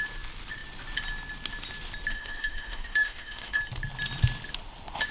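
Bell on a bird dog's collar ringing over and over as the dog moves through dry brush, with brush rustling. The ringing drops out for a moment about four and a half seconds in, then starts again.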